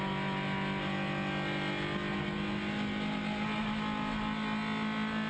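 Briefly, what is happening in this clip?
Suzuki Swift Cup race car's four-cylinder engine running hard at high revs, heard from inside the cockpit.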